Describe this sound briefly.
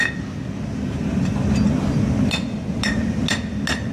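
Hammer striking a freshly sand-cast aluminium impeller held in pliers.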